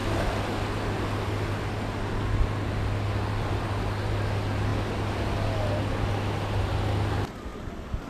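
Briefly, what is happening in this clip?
Wind buffeting the microphone over the wash of small waves breaking on a sandy shore, with a steady low rumble.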